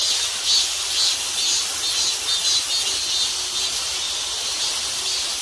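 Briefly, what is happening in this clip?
Insects chirring in woodland.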